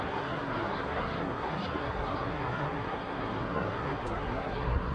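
Airbus A320-family jet airliner taxiing, its engines a steady, distant rushing rumble; a low rumble swells briefly near the end.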